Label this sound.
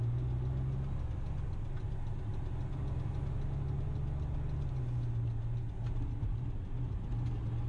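truck engine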